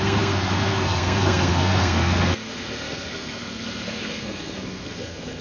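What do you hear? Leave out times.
Off-road vehicle engine running steadily with a low hum.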